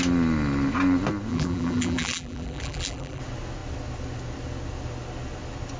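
Steel hex keys clicking against each other and their holder as they are pulled out and tried, a few sharp clicks in the first two and a half seconds, under a man's long hummed "mmm" that slowly falls in pitch; after that only a faint click or two over a low steady background.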